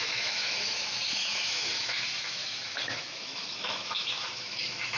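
Kath koi (climbing perch) pieces frying in hot mustard oil in a kadai: a steady sizzle broken by several sharp pops and crackles of spitting oil.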